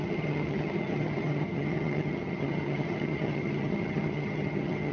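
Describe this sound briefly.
Steady cabin noise of a Boeing 777-300ER on approach, heard from a window seat beside its GE90-115B engine.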